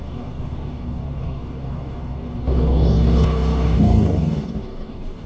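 Boat's outboard motor running steadily at cruising speed, heard from inside the pilothouse cabin. About two and a half seconds in it turns louder and deeper, then its pitch sags and it drops away, and a few sharp knocks and clatter follow near the end.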